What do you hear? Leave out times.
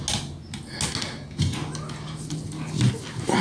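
Light irregular clicks and taps of a thin wire hook and fingertips on the plastic-and-metal tape mechanism of a Philips VR355 VCR, as a small spring is worked into place.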